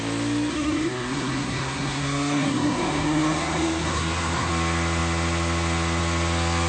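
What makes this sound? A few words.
brush cutter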